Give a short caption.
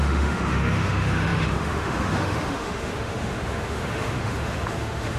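A boat's motor running steadily under a constant rushing noise.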